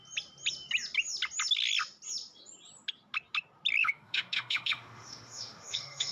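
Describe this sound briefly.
Striated grassbird (cica koreng) singing.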